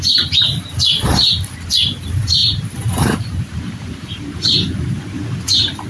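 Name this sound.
bird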